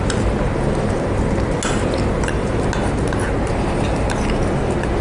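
Metal spoon clicking and scraping against a small bowl while scooping thick kerisik paste out of it: a few scattered light clicks, the sharpest a little over a second in.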